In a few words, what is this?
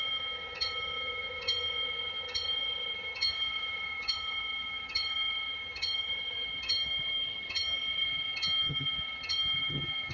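crossing bell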